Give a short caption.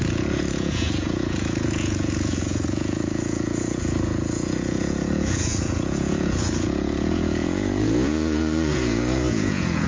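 Dirt bike engine under hard riding on a motocross track, its pitch rising and falling again and again as the throttle is opened and rolled off through the corners and straights.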